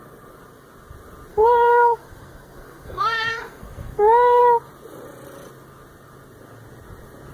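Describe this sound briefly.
A domestic cat and a person trading meows back and forth, about eight calls in all: quieter meows that arch up and down in pitch alternate with louder meows held level on one pitch.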